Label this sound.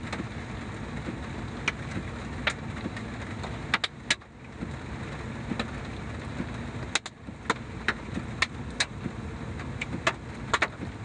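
hail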